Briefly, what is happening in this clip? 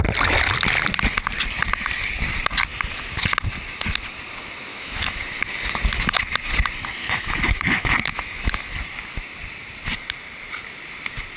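Whitewater rapids rushing and splashing over a kayak-mounted camera, with water slapping and crackling on the microphone.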